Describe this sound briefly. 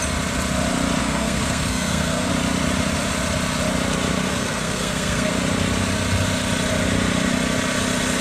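A small engine running steadily at a constant speed, with no change in pitch or load.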